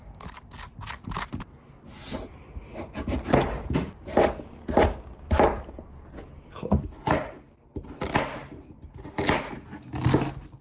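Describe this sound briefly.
A spoon scraping seeds out of a halved kabocha squash.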